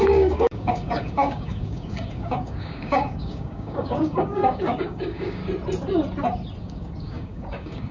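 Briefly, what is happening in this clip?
A flock of domestic chickens clucking.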